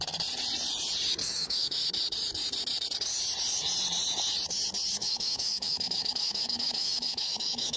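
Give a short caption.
Nestlings begging for food: a continuous, loud, high-pitched shrill chorus of rapid squeaky calls.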